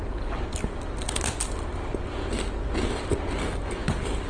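A person chewing a crisp wafer, with a cluster of crunches about one and a half seconds in and softer crunches after.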